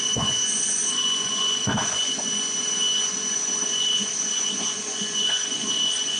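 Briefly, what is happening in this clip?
Milwaukee wet/dry shop vacuum running steadily with a high whine while its hose is worked along a track-saw rail.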